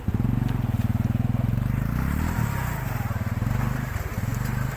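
Small motorcycle engine running as the bike is ridden through shallow muddy floodwater, its pitch rising and falling once about two seconds in.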